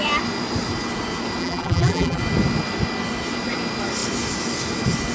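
A low steady rumble with faint voices in the background.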